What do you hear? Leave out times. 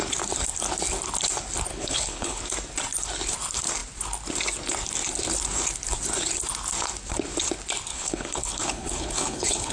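Close-miked chewing of dry Chinese loess clay: a dense, continuous run of small crisp crunches as the lumps break between the teeth.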